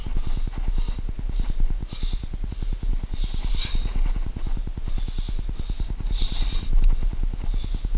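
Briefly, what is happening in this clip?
Wind rumbling steadily on the camera's microphone on an exposed rock ridge.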